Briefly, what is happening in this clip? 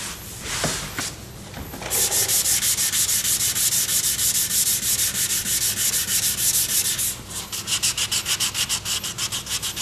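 Hand sanding of a car body panel with P320 sandpaper on a sanding pad: rapid, scratchy back-and-forth strokes.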